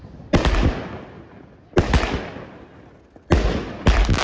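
A 200-gram, 9-shot consumer firework cake called T-Rex firing its shots: four sharp bangs in about four seconds, the last two close together, each trailing off in echo. The last bang is followed by a quick run of crackling cracks.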